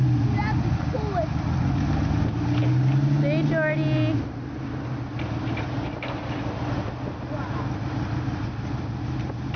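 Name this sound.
car engine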